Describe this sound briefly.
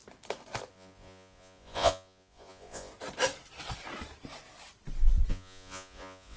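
Cardboard packaging being handled: a box sliding out of its sleeve and its flaps being opened.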